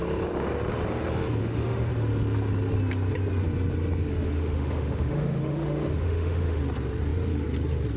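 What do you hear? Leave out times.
Yamaha Ténéré 700's parallel-twin engine running under way, its revs rising and falling again and again with throttle and gear changes.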